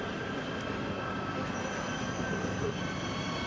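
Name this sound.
train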